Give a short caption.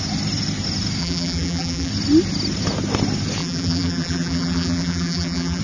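Steady high-pitched night insect chorus over a constant low hum, with a couple of faint short chirps.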